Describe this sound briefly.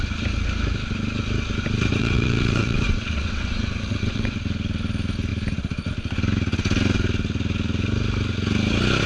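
2004 Yamaha YFZ450 quad's single-cylinder four-stroke engine running under changing throttle, its pitch rising and falling as it is ridden, with scattered knocks and rattles.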